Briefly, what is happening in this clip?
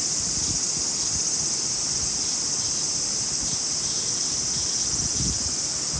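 Cicadas singing in chorus.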